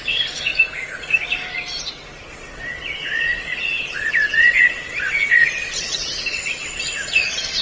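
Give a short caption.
Many birds singing and calling at once: a dense chorus of chirps and quick rising and falling whistles, with a few softer, lower calls now and then.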